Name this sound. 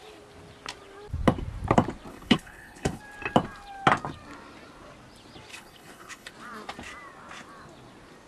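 knocking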